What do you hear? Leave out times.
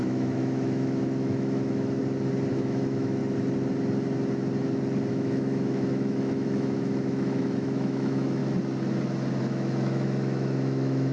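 Cirrus SR22's six-cylinder Continental engine and propeller running at takeoff power through the takeoff roll and climb-out, heard from inside the cabin.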